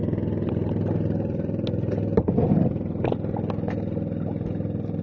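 Motorboat engine running with a steady drone, with a few short knocks about two and a half and three and a half seconds in.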